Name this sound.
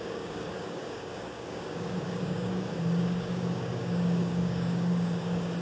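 air conditioner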